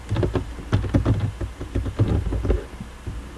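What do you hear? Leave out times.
Typing on a computer keyboard: fast runs of keystrokes broken by short pauses.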